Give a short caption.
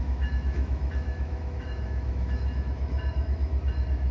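Diesel locomotive pulling a train away, its engine giving a steady heavy rumble.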